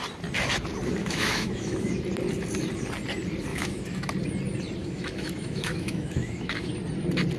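Fishing gear being handled: scattered clicks and knocks with a brief rustle about one and a half seconds in, as a bag, a plastic tackle box and a hand scale are picked through, over a steady low rumble.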